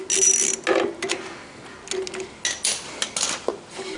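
Ratchet clicking in short bursts as an 8 mm socket is turned to loosen the small bolt locking the clutch cable stop, followed by a few light metallic clicks.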